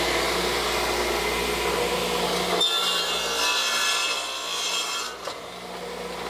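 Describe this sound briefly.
Northfield Uni-Point radial arm saw running steadily.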